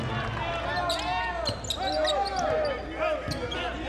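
Sneakers squeaking on a hardwood basketball court many times in quick succession, with a basketball bouncing.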